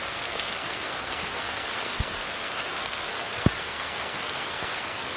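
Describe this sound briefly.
Steady rain falling on forest foliage, an even hiss, with a few sharp taps now and then.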